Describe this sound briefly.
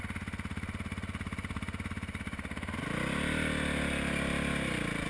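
Honda dirt bike engine revving up and down again and again as it is ridden over rough single track, heard from the rider's helmet.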